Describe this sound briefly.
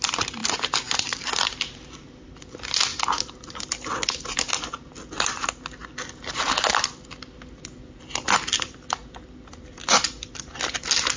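Foil booster-pack wrapper of Pokémon cards being torn open and crinkled by hand: irregular crackles and short rips.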